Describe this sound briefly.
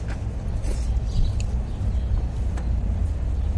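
Steady low outdoor rumble of street background.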